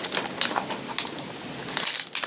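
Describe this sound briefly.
Clear plastic protective film being peeled off a tablet and handled: irregular crinkling and crackling.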